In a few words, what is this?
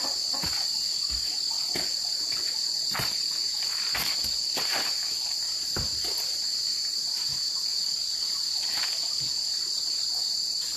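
insects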